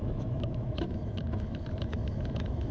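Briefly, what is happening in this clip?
Wind buffeting the microphone of a handlebar-mounted camera on a moving bicycle, with road noise and many rapid clicks and rattles from the bike and mount.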